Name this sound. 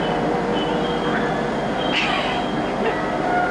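machine hum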